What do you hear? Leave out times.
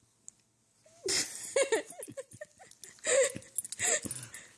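A small dog whining in short squeaky bursts, mixed with breathy, wheezing laughter.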